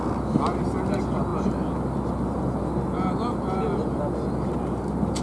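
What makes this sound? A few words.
shouting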